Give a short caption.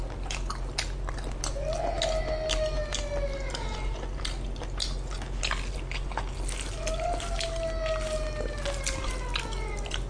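Close-up eating sounds of rice and mutton lung curry eaten by hand: wet chewing and lip smacks with many sharp mouth clicks.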